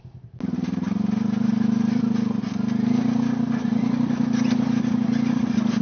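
Off-road side-by-side (UTV) engine running, getting much louder suddenly about half a second in and then holding a steady low engine note, with light rattling from the rough, rocky trail.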